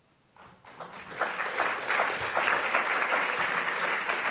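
Audience applauding: the clapping starts about half a second in, swells over the next second and then holds steady.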